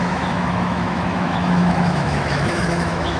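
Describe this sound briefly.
City street traffic.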